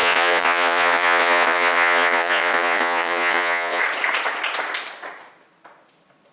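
Church congregation applauding, a dense patter of many hands clapping for about five seconds that dies away near the end.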